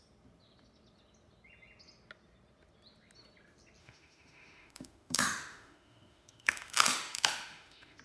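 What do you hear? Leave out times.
Hard plastic of a Beckett (BGS) graded-card case being cracked apart by hand.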